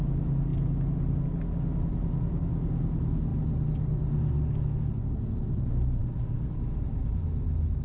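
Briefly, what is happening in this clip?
Mercedes-Benz Actros truck heard from inside its cab while driving: a steady low diesel engine drone mixed with road rumble.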